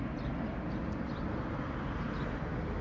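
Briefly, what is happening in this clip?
Outdoor background noise: a steady low rumble, with faint brief high squeaks now and then.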